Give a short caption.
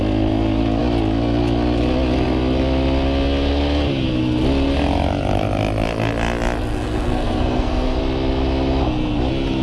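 Yamaha XTZ 125's single-cylinder four-stroke engine with a Wacs aftermarket exhaust, heard from the rider's seat as the bike is ridden along a dirt trail. The engine note rises and falls over and over as the throttle opens and closes, with several brief dips.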